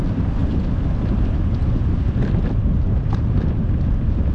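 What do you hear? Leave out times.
Wind buffeting the microphone of a bike-mounted camera while riding, a steady low rumble. A few light ticks sound over it.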